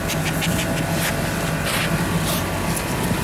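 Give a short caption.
Italian greyhound making faint breathy huffs.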